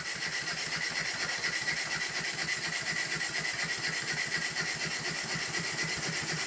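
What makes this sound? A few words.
model steam engine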